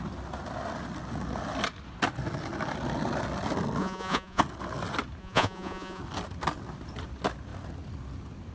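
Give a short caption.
Skateboard wheels rolling over stone paving, broken by a series of sharp wooden clacks as the board is popped and lands, a dozen or more times through the stretch.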